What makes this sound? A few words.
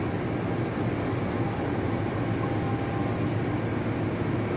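diesel locomotive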